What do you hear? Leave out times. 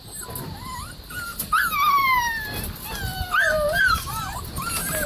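Seven-week-old Brittany puppies whining.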